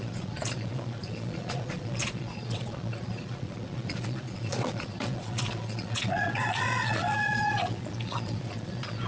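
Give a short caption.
Close, wet chewing and lip-smacking of a person eating saucy rice and chicken, with many small sticky clicks.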